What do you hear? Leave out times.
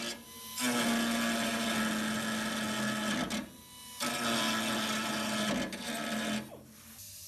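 A handheld pneumatic tool, run off an air hose, cutting into a steel car frame rail to enlarge a hole.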